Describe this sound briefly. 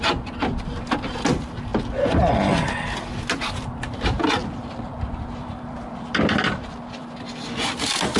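A fire-damaged computer case of steel and melted plastic being pried and worked by hand: a string of knocks, clicks and scrapes.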